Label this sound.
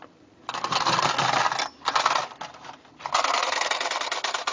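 wind-up toy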